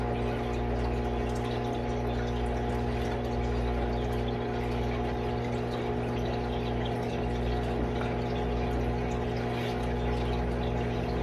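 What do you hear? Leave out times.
Steady electric hum of a running water pump with a faint trickle of water, like an aquarium pump or filter running.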